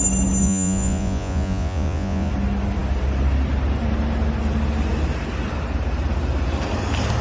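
Steady low rumble of a motor vehicle's engine running, with a constant low hum.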